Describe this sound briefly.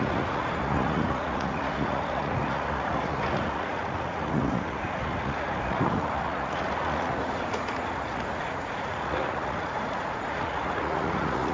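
Heavy road traffic heard from a moving bicycle: a steady rush of car and truck engine and tyre noise.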